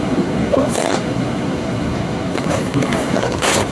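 Polyurethane foam squishy toys being squeezed and handled in quiet, with a brief soft rustle about a second in and a louder hiss near the end.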